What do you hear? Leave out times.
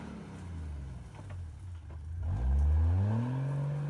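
Toyota Land Cruiser pickup's engine revving under load as it claws up a muddy rutted bank.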